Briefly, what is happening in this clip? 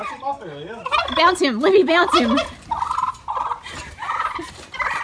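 Domestic tom turkey gobbling several times in rattling, warbling bursts, with a few sharp knocks in between.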